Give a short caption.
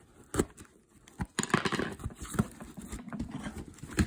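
Cardboard shipping box being opened by hand.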